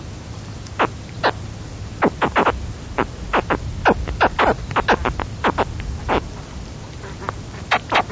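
Baby spectacled caimans giving short, sharp contact calls close up: about twenty in quick succession, thickest in the middle and thinning out towards the end, over faint wind.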